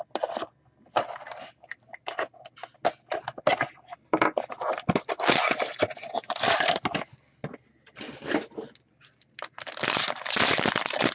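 Sealed trading-card box being opened by hand: plastic wrap and cardboard crinkling, clicking and tearing, growing busier about halfway through. Near the end a foil card pack is torn open, a dense crinkling rip.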